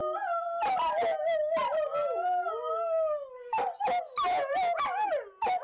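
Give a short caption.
Greyhound howling: long, wavering howls that glide up and down in pitch, one after another with short breaks between.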